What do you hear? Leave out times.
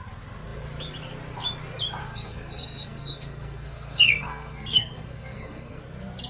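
Orange-headed thrush singing loudly: bursts of quick, sweeping whistles and chirps in varied phrases, with short pauses between them.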